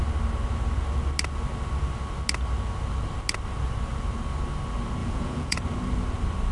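Four sharp computer-mouse clicks at uneven intervals, over a steady low hum of room and microphone noise.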